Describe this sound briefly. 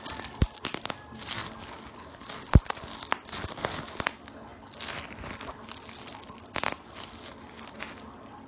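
Clear plastic bubble-wrap packaging crinkled and crumpled by hand, an irregular crackling with a few sharp clicks.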